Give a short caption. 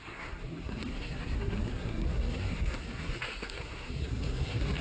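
Wind buffeting a helmet-mounted camera's microphone on a fast downhill mountain-bike descent, mixed with tyre and frame noise from the dirt trail and occasional sharp knocks over bumps.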